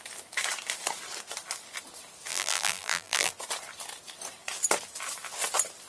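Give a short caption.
A large block of natural chalk being broken apart by hand: sharp cracks and snaps as slabs split off, in irregular clusters, with softer crumbling and crunching of chalk between them.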